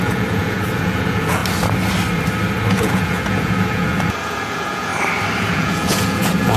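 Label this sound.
voice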